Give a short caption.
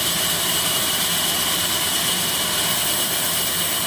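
Band sawmill running, its blade cutting banyan timber: a steady sound strongest in the high range.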